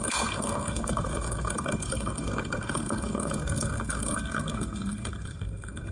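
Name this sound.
electric kettle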